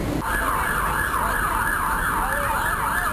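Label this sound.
ambulance siren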